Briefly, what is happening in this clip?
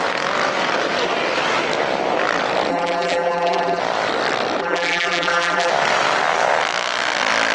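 Enduro motorcycle engines running hard on the race circuit, several at once, their pitch climbing and falling as riders rev, shift and pass.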